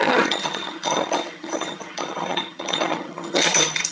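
Irregular metallic clinks, knocks and rubbing as a rubber V-belt and the steel drive pulley on a snowblower engine's crankshaft are worked by hand to get the drive belt to line up.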